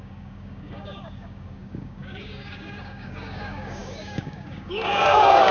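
Football players and bench shouting to each other across an open pitch during play, with a single thud about four seconds in. About four and a half seconds in, many voices break into loud yelling all at once: players and bench celebrating a goal.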